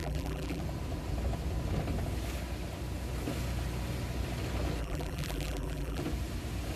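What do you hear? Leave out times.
Cab interior of a Suzuki Carry 1000 on the move, its 1000 cc engine running steadily under a mix of rain and wet-road tyre noise.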